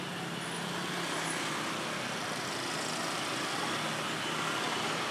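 Steady traffic noise from a crowd of small motor-scooter engines, with a low engine hum that drops away about one and a half seconds in.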